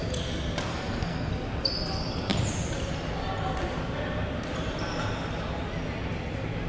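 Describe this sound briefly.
Echoing chatter of many voices in a large gymnasium, with scattered sharp knocks and brief high-pitched squeaks on the hardwood court.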